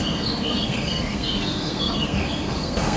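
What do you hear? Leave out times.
Small birds chirping, many short quick calls and twitters overlapping, over steady background noise.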